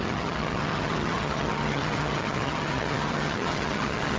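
Steady rushing of a river flowing over rocks, an even wash of noise without change.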